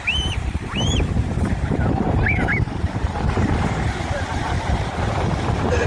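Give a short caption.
Ocean waves breaking and washing up the beach, with wind buffeting the microphone in a steady low rumble.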